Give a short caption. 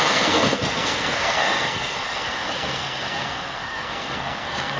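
A train going past on the tracks: rumble and clatter of wheels on rails with several steady whining tones.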